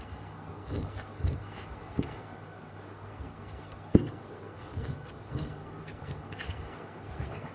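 Scissors snipping through fabric in short, irregular cuts, with the rustle of cloth being handled. A sharper knock of the scissors or hand on the table comes about four seconds in.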